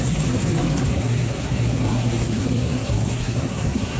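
Outrigger fishing boat's engine running steadily under way, a constant low drone.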